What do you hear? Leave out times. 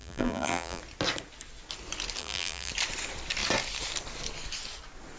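Large dressmaker's shears cutting through knit jersey fabric on a wooden table: a long run of short, irregular snips and blade scrapes, with a few sharper clicks.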